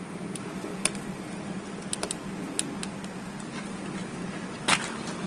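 Wood fire burning in a rocket stove built from a gas bottle: faint, scattered sharp crackles and pops, a little longer one near the end, over a low steady hum.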